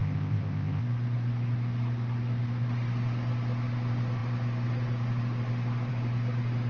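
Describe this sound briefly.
Steady low hum with a faint hiss: the room tone of the narration microphone, with no other sound.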